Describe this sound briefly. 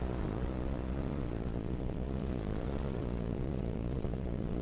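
A small propeller aircraft's engine running steadily, heard close up from an onboard microphone during a low descent toward a landing.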